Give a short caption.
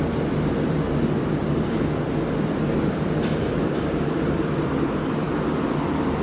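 GWR Class 800 bi-mode train standing at the platform.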